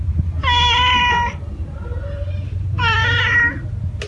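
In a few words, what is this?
cat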